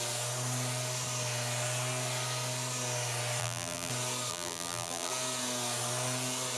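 Handheld orbital sander with a dust-extraction hose, running steadily as it sands body filler on a car body panel. It shuts off near the end, its pitch dropping.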